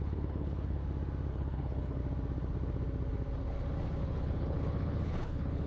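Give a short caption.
V-twin motorcycle engine cruising at a steady throttle, heard from the riding bike with road noise underneath; the engine note shifts slightly in pitch now and then.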